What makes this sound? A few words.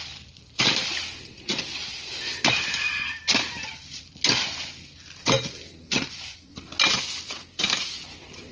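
hand tool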